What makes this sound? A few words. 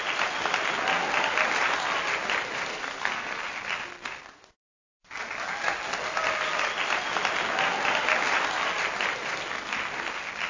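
applause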